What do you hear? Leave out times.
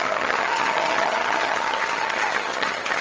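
Audience applauding. A few long held tones sound over the clapping.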